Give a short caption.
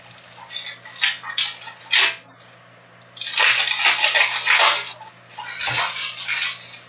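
Trading card packs being torn open and their plastic wrappers crinkling, with cards shuffled and set down on a stack. The sound comes in short, irregular rustling bursts, with a couple of soft thumps.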